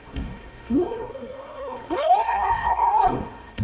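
A woman's voice giving two long wordless notes, each sliding up and then holding; the second is higher and louder and falls away at its end.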